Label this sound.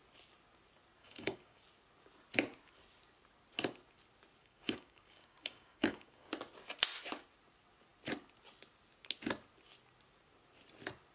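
slime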